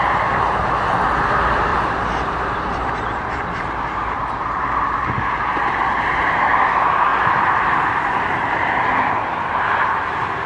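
Steady outdoor noise of distant road traffic, swelling and easing slowly, with no clear bird calls standing out.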